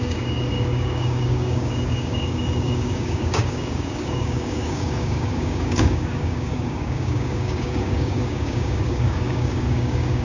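Steady low diesel hum of a stationary passenger train idling at the platform. Two sharp knocks come about three and a half and six seconds in, the second the loudest.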